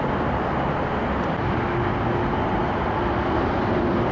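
Steady distant vehicle rumble with a faint hum held through it.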